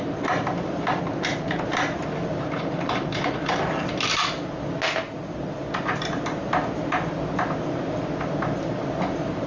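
Irregular small metallic clicks and a short scrape from a screwdriver working the mounting screw of a BEST knob lockset. The clicks come thick in the first half and thin out after, over a steady low background hum.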